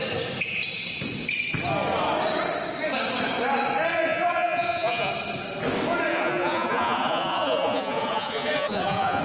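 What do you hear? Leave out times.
Basketball game in a gym: a ball repeatedly dribbled and bouncing on the hardwood floor, mixed with players' indistinct shouts and calls, all echoing in the large hall.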